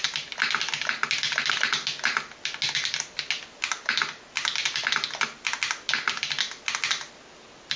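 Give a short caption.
Iron165 R2 mechanical keyboard being typed on fast and continuously. It has paper-modded Feker Holy Panda tactile switches lubed with 205g0, GMK keycaps, an aluminium plate and no case foam.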